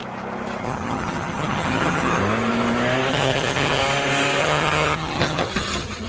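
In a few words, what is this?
car engine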